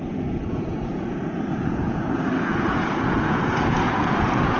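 Wind buffeting the microphone with a low rumble, and a rushing noise that swells from about halfway through.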